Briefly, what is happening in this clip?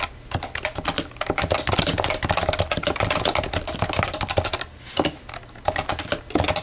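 Fast, continuous typing on a stock Leopold FC660C keyboard with Topre electrostatic capacitive switches: a dense stream of keystrokes bottoming out, with a somewhat deeper sound because the board sits on a bare desk with no mat.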